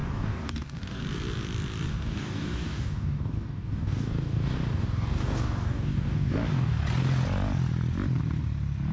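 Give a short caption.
Off-road dirt bike engines revving up and down as riders work through a wooded trail.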